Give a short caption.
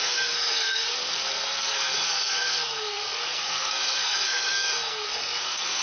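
Angle grinder with a flap disc grinding and smoothing a steel spacer ring.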